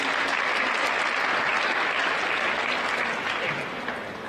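Applause from a small audience in an ice rink, peaking about a second in and fading away toward the end.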